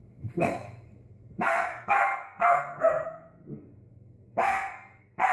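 A puppy barking, about seven sharp barks in quick, irregular bursts, some coming in close pairs.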